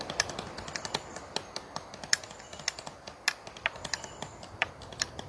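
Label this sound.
clicks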